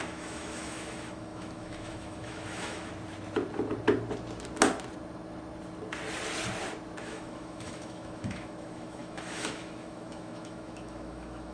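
Handling noises of a boxy plating control unit being picked up, turned and set down on a table while a power cable is plugged into its back: scrapes and rustles of the case and cable, and a cluster of knocks and clicks about three and a half to four and a half seconds in, the sharpest about four and a half seconds in.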